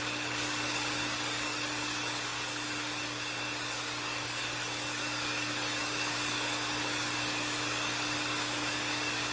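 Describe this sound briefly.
Hair dryer running steadily: a constant rush of air with a steady high whine and a low hum beneath it.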